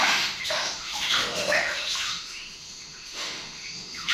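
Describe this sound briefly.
Water splashing and sloshing in a large aluminium basin as hands wash a baby monkey, in irregular splashes.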